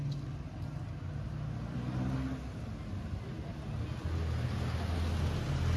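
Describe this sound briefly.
City street traffic.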